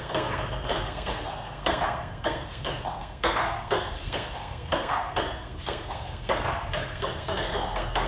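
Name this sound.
table tennis ball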